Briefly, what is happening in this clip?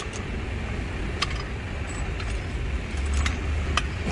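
Light metallic clinks and rattles, a few scattered ones, from a 2-ton hydraulic trolley jack's steel frame, wheels and loose parts as it is turned over in the hands for inspection, over a steady low rumble.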